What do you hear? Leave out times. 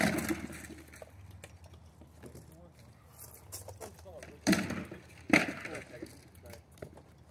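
Rattan swords striking shields and armor in SCA armored combat: short bursts of sharp cracks and clanks.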